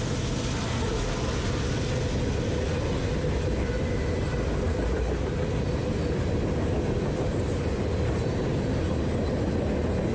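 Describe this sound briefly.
Diesel freight locomotive's air horn sounding the grade-crossing signal.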